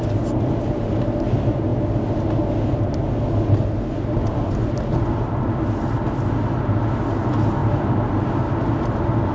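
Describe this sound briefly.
Steady engine drone and tyre noise heard inside a vehicle's cabin while it cruises at highway speed.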